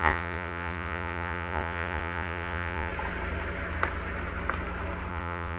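Sliced onions, sweet peppers and tomato sizzling gently in oil in a frying pan. A wooden spoon taps against the pan a few times, most sharply just after the start, over a low steady hum.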